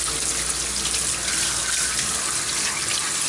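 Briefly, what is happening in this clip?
Water spraying steadily from a hand-held hose nozzle and splashing onto a dog's coat and into a bathtub.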